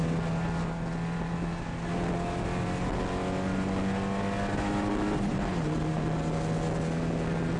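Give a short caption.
Porsche 944 race car's four-cylinder engine heard from inside the cockpit at racing speed, its pitch climbing and dropping repeatedly as the driver works the throttle and gears, over steady wind and road noise.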